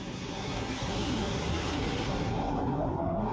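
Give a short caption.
Whitewater rapids rushing loudly, with water and wind noise buffeting the camera's microphone.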